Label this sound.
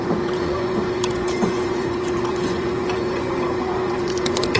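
cutlery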